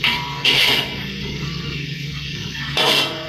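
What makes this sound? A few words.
spatula and wok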